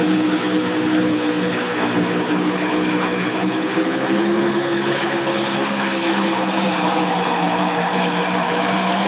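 Pulling truck's engine running hard at a steady high pitch under load, dragging the weight sled down the track; just before the end the revs fall off sharply as the throttle is let off.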